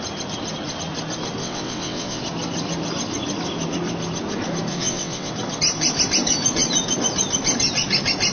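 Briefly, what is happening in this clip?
Woodpeckers calling at a nest hole.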